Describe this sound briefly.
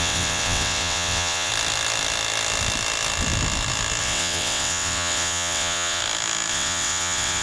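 Demolition hammer running steadily, driving a long steel rod down into the ground.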